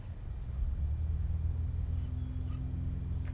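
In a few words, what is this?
engine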